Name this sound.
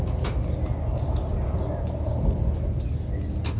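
insect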